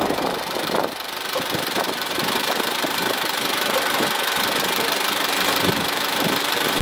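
Patrol car's engine running as the car moves slowly over a dirt lot, with faint irregular crackles. Near the end a sudden louder low rumble cuts in.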